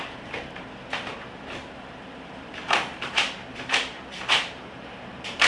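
A series of irregular sharp knocks and clacks, a few light ones first, then louder and closer together from about halfway, bunching up near the end.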